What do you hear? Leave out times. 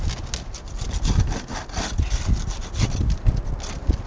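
A plastic propolis trap being scraped and knocked against a plastic tub to loosen the propolis, with irregular scraping and dull knocks.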